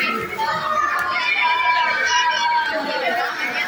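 A group of children's voices singing together in long held notes, with chatter from others around them.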